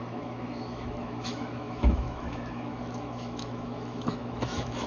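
A silicone spatula squishing and scraping as it spreads tomato sauce over a lasagna layer in a baking pan, over a steady low hum. There is one dull thump about two seconds in, and a few light clicks near the end.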